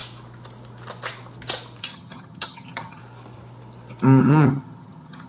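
Mouth sounds of someone eating chicken: a string of small wet clicks and smacks as she chews and licks her fingers, then a short hummed "mmm" about three and a half seconds in.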